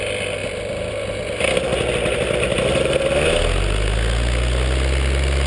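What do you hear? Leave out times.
An engine running and being throttled.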